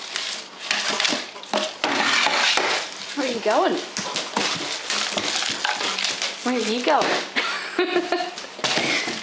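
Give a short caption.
A German Shepherd playing with a tube toy on the floor: repeated clattering and knocking as the toy is mouthed, pawed and knocked about, irregular throughout.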